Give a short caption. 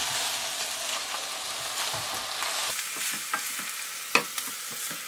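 Raw shrimp and spinach sizzling in oil in a skillet while a wooden spoon stirs them, with scattered knocks of the spoon against the pan.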